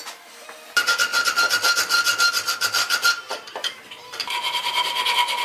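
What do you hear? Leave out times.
A jigsaw clamped upside down in a vise, used as a power file on a small steel plate.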